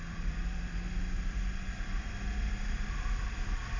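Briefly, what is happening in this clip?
Cabin sound of a BMW E36 328is's straight-six engine at track pace, its pitch rising and falling as the driver works the throttle, over a steady bed of road and wind noise.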